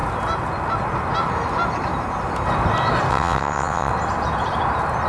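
A dense, continuous chorus of many birds calling at once, with faint high twittering chirps scattered above it.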